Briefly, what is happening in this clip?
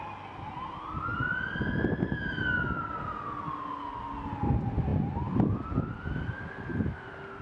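A fire engine's siren wails in three long cycles. Each one sweeps up quickly.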